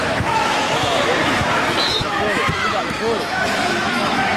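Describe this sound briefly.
Live sound of a basketball game in a gym: a ball bouncing on the hardwood court under general crowd chatter.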